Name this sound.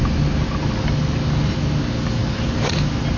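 golf club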